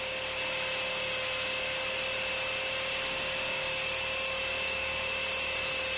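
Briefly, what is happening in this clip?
Blade 400 electric RC helicopter in flight, heard very close from a camera mounted on it: a loud, steady whine from the motor and rotors, holding one pitch throughout, with rushing noise underneath.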